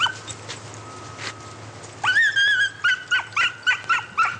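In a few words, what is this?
dog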